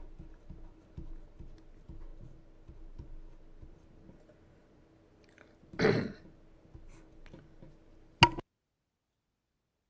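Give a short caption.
Marker pen writing on a white board, a run of faint, irregular scratching strokes over a low steady hum.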